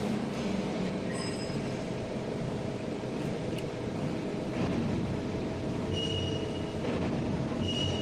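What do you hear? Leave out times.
CNC hydraulic press brake running steadily, with short whines as the machine moves through its bend cycle.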